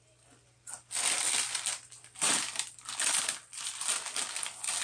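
Flaming Hot Nacho Doritos chip bag crinkling in irregular bursts as a hand handles it and rummages inside, starting about half a second in.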